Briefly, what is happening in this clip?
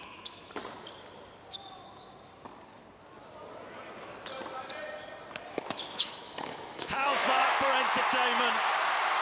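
Tennis rally on an indoor hard court: racket strikes and ball bounces at a steady rally pace.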